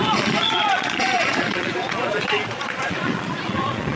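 Footballers and onlookers shouting short calls across an outdoor pitch, with two sharp knocks in the second half.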